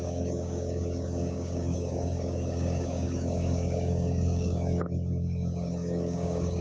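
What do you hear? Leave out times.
Floatplane engine and propeller droning steadily, heard from inside the cabin.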